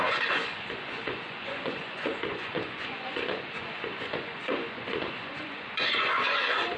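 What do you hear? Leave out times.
A metal spoon stirs and scrapes through beaten rice simmering in thick jaggery syrup in an aluminium pot, with repeated small clinks against the pot's side.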